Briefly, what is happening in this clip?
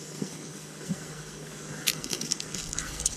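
Close handling noise as a cloth bag holding a caught fish is gripped and moved among twigs and wet undergrowth.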